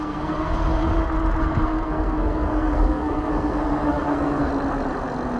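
Fat-tire e-bike's electric motor whining steadily under throttle while riding, its pitch rising slightly and then easing down, over a low rumble of wind and tyres on pavement.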